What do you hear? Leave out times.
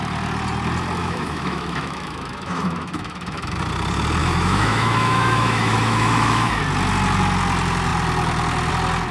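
New Holland TS90 tractor's diesel engine running while working the soil heaps.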